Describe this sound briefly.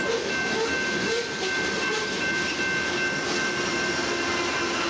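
Train going by.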